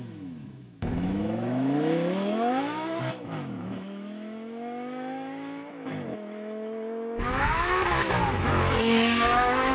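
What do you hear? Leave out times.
Audi R8's 5.2-litre V10 breathing through an Armytrix valved exhaust with the valves open, accelerating hard through the gears. Its pitch climbs in repeated sweeps that drop back at each upshift, with abrupt jumps where separate recordings are cut together.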